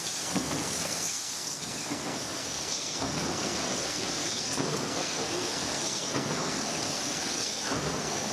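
Wire-comb book binding line with its inline spine-trimming knife running: a steady mechanical clatter and hiss, with a repeating machine stroke about every one and a half seconds as each book block is cycled through.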